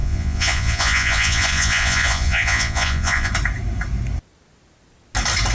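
Low-quality, hum-laden soundtrack of an old camcorder recording of a ceremony: indistinct speech with dense clattering, clicking noise. The sound cuts off dead about four seconds in, returns for about a second, then stops again as playback is paused.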